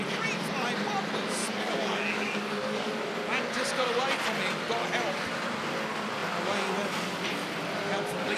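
Engines of a pack of saloon stock cars racing round an oval, a steady drone with pitches rising and falling as cars rev. A few short sharp knocks stand out, about one and a half, three and a half and eight and a half seconds in.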